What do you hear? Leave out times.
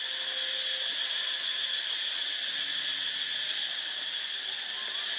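Insects droning in a steady, unbroken high-pitched chorus.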